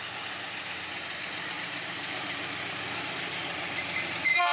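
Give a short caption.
Diesel freight train approaching with a low rumble that slowly grows.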